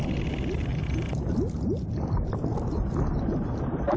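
Documentary sound-design ambience for the inside of the bloodstream: a steady low rumble with gurgling and brief rising squeaks, and a faint high hiss-like layer that drops away about a second in.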